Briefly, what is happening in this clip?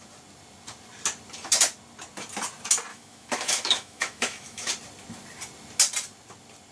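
Computer keyboard keys clacking irregularly.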